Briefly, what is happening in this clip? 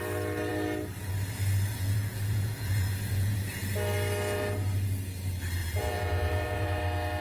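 Diesel locomotive horn sounding the grade-crossing signal: two long blasts, a short one and a final long one, over the train's steady low rumble.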